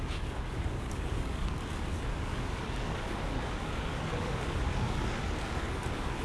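Heavy rain falling steadily, with scattered drop ticks over a continuous low rumble.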